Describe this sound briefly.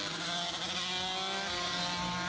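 Several small racing motorcycles (pitbikes and minibikes) running hard through the corners, their engines overlapping, each rising and falling in pitch as the riders accelerate and back off.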